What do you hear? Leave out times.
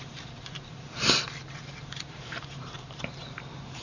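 Die-cut paper embellishments being handled and shuffled on a cutting mat: faint rustles and light ticks.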